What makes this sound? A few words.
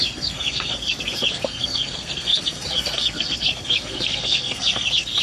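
chicks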